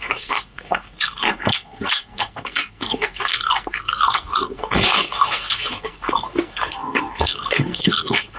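Close-miked chewing of crunchy Doritos tortilla chips in a mouthful of nachos, with many irregular sharp crunches. A brief rustle of a paper napkin wiping the mouth comes about halfway through.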